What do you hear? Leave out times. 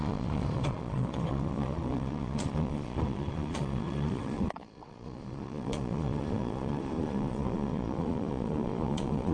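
Single-ended San Francisco cable car running along wet track: a steady low rumble with a few sharp clicks.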